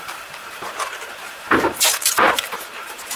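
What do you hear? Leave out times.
Scattered light clicks and taps from hands and tools working on wire terminals and the wiring loom on a car's firewall.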